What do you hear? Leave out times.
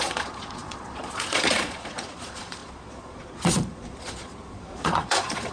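Scattered sharp clicks and brief scraping, crinkling noises, about ten in all and irregularly spaced. They come from tools and copper wire being worked at a bonsai pot.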